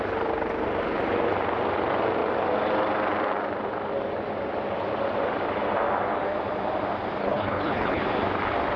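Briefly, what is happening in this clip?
Airbus A380's four Rolls-Royce Trent 900 turbofans spooling up for takeoff: a loud, steady jet rush with an engine tone rising slowly in pitch as thrust builds and the airliner starts its takeoff roll.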